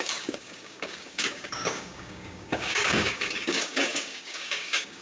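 Scattered knocks and rustles of parcels and bags being handled in a small entryway, with a louder knock about three seconds in as the apartment front door shuts.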